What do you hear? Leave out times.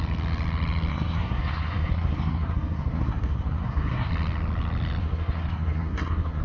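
Cessna's piston engine and propeller droning as the plane climbs away after takeoff.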